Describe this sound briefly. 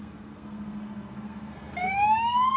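Fire engine approaching on an emergency run, its engine rumble growing louder.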